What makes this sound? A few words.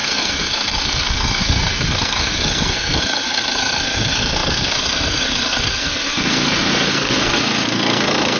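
power tool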